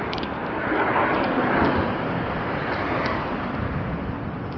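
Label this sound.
road traffic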